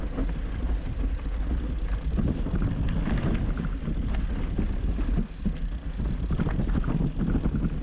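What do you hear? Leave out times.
Mountain bike rolling along a dirt single-track: steady wind rumble on the microphone, with tyre noise and frequent small rattles and knocks from the bike over the rough ground.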